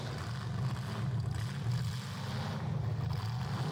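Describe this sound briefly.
Demolition derby car engines running loud and steady, with a deep rumble.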